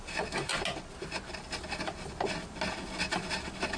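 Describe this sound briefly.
Scattered clicks, taps and scrapes of a hand screwdriver and small parts as a new tailgate check strap is fitted and screwed into a Jeep Wrangler JKU tailgate.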